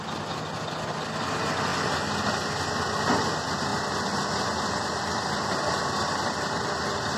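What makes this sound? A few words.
excavator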